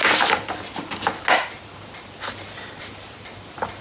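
A sheet of paper handled and rustled, with two sharp clicks in the first second and a half, then quiet apart from a faint click near the end.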